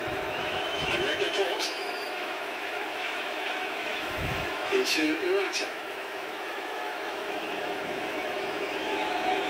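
Television football broadcast: a steady stadium crowd hum, with a commentator's voice briefly about five seconds in and a few light clicks.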